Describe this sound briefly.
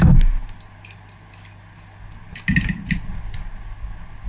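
Metal clinks and knocks of a bearing-puller tube, nut and spanner being handled on a motorcycle engine casing.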